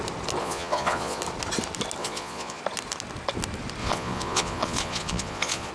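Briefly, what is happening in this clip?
Wood fire of thin split sticks crackling in a small Lixada folding wood stove, with irregular sharp pops and snaps.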